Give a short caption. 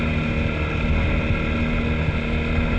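Outboard motor of an inflatable boat running steadily, with water swishing along the hull.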